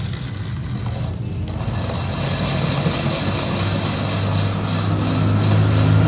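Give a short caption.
Corded electric hand drill with a 10 mm bit boring the oil-pump passage in a motorcycle clutch cover.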